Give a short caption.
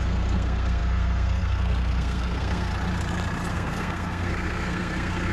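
Kia Bongo 3 truck engine idling steadily.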